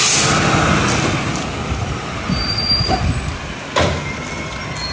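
Mack MRU rear-loader garbage truck's air brakes releasing with a sharp hiss, then its engine rumbling as the truck pulls ahead and fades off. A single knock about four seconds in.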